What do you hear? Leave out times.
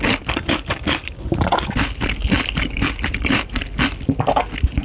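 Close-miked chewing of freshly made napa cabbage kimchi.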